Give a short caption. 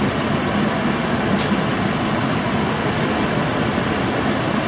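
Toyota Tacoma V6 engine idling steadily, its cylinder 3 ignition coil shorted and causing occasional misfires.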